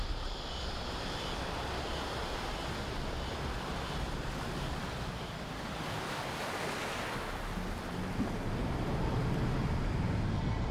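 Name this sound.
river crossing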